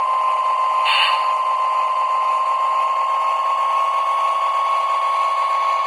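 Lionel LionChief Plus GP-7 O-gauge locomotive's electric can motors and drive running at the lowest speed setting, giving a steady high whine; the loco is running smoothly, its wheels now seated on the axles. A brief hiss about a second in.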